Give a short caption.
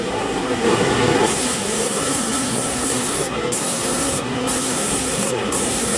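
Airbrush spraying paint.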